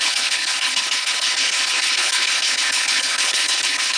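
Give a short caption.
Spirit box sweeping through radio stations: a steady rush of static chopped by a fast, even stutter, with no clear voice coming through.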